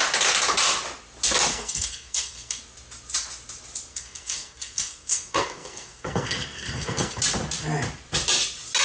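A dog whining for treats in the last few seconds, over the rustle of a plastic treat bag and scattered sharp clicks as dog chews are handled at a jar. A loud click comes just before the end.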